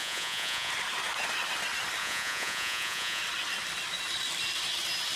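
Remote-control Thomas toy train running on its plastic track: a steady high whir from its small electric motor and gears, with a few faint clicks.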